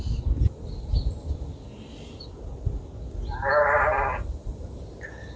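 A sheep bleats once, a single call about a second long a little past the middle, over faint low background noise.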